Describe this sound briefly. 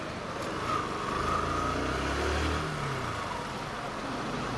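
Motorcycle engine running under way, its pitch rising and falling as the throttle opens and closes, over steady wind and road noise.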